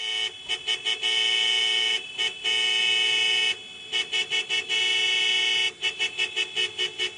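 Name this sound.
car horn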